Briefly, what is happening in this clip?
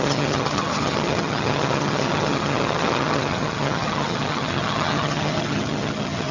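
Miniature ride-on train running along its track: a steady motor hum with the rattle and clicking of the cars' wheels on the rails.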